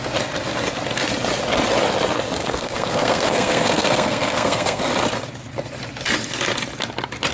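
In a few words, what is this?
rustling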